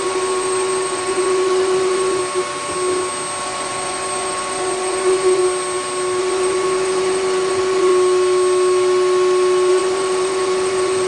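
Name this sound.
router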